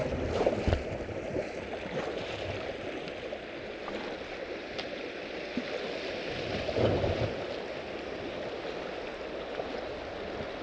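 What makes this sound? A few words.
river water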